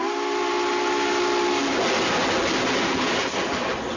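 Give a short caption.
Southern Pacific 4449, a GS-4 steam locomotive, blowing its steam whistle in long blasts of several notes at once as it approaches at speed.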